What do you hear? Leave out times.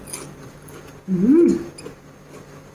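Close-miked chewing of raw cucumber and fresh greens, with soft crunching mouth sounds.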